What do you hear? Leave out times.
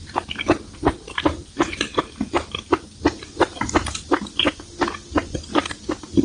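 Close-miked mouth sounds of someone eating.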